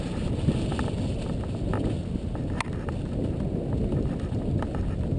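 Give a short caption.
Vehicle driving on a snow-covered track, mostly an ATV: a steady low rumble of engine and tyres, with wind buffeting the microphone and scattered clicks and knocks.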